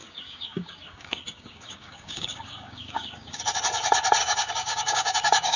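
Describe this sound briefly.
Electric rotary wire brush running with a steady motor whine as it scrubs rust off a steel stove part.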